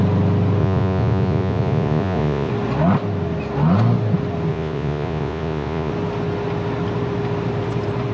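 Supercharged V8 of a Corvette C7 Z06 pulling away under light throttle, heard from the open-top cabin. Its note eases off about two and a half seconds in, around a gear change. Two short, sharp sounds follow close together, then the engine runs on quietly at low revs.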